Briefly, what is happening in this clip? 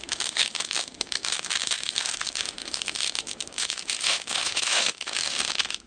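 Foil wrapper of a trading-card pack being torn open and crinkled.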